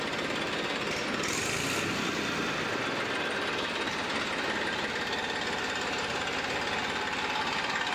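Massey Ferguson 241 DI tractor's three-cylinder Simpsons diesel engine running at idle with a steady diesel clatter. The seller takes the sound as a sign of a healthy engine.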